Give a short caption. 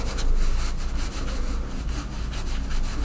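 Watercolour brush stroking and dabbing wet paint on cold-pressed cotton watercolour paper: faint, soft scratchy rubbing, with a few slightly louder strokes.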